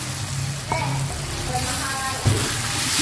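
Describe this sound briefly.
Food sizzling in hot oil in a steel wok while a wooden spatula stirs and scrapes it. Short scrapes and knocks of the spatula against the pan come through the sizzle.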